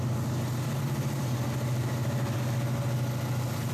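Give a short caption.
Two KAI CC205 EMD diesel-electric locomotives hauling a loaded coal train, running with a steady low engine drone over the rumble of wheels and wagons as the train rolls slowly past.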